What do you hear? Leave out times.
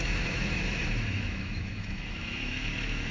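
Quad ATV engine running under throttle while being ridden over dirt and mud.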